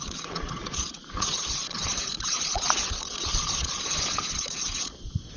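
Fishing reel being cranked to bring in line on a hooked blue catfish: a steady mechanical whir that stops suddenly about four and a half seconds in.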